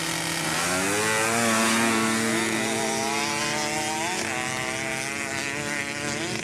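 Two ATV engines at full throttle as the quads launch off the line in a drag race. The engine pitch climbs, then dips and climbs again twice as they shift up through the gears.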